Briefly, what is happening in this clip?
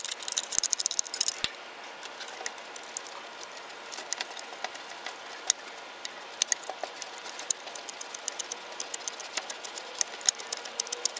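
A 16 mm ratcheting wrench clicking in quick runs as it backs out the top bolt of an engine mount, with small metallic clinks.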